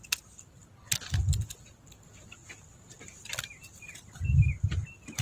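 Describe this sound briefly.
Small hand hoe chopping into loose soil, giving dull thuds with a few sharp scrapes or clicks as the blade hits the earth.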